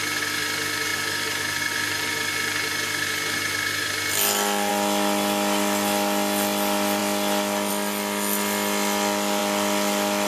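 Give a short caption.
Old milling machine cutting cold rolled steel with a homemade two-insert APMT carbide cutter, running steadily.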